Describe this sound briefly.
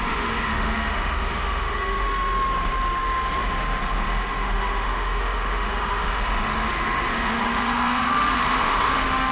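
Onboard sound of a motorcycle at speed on a race track: engine running hard with its pitch slowly rising and falling through corners, under a constant rush of wind.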